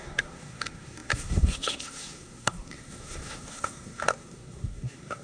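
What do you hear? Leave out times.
Rasping, scraping sounds with sharp clicks: a dog gnawing a bone, and a knife cutting raw lamb meat on a tray.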